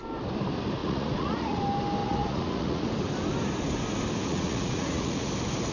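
Small waterfall cascading over boulders into a rock pool, heard close up as a loud, steady rush of water. It comes in abruptly just after the start.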